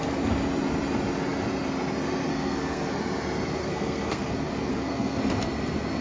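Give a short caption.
Lodal split-body side-loader garbage truck.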